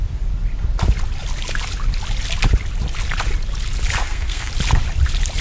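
Pond water splashing and sloshing as a cast net is hauled in through the shallows, starting about a second in, with a couple of louder thumps.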